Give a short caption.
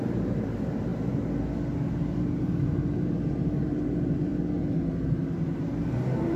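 JCB hydraulic excavator's diesel engine running as it digs a trench.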